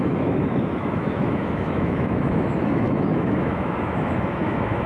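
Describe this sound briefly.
Boeing 787's jet engines running on the runway before take-off, heard from across the airfield as a steady, even noise that starts abruptly a moment in.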